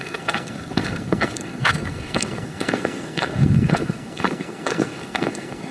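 Footsteps on a stony mountain path: faint, irregular steps about two a second, with one sharper click about one and a half seconds in.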